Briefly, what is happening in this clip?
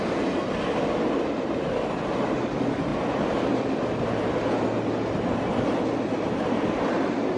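Tender and passenger cars of a steam-hauled passenger train rolling past at speed: a steady rumble of wheels on rail with a rapid clickety-clack over the joints.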